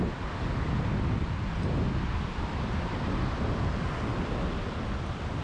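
Wind buffeting the microphone, over the continuous wash of ocean surf on a beach.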